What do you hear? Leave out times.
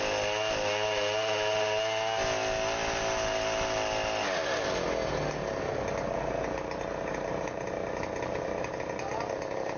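Two-stroke petrol chainsaw ripping lengthwise along a mahogany beam at full throttle.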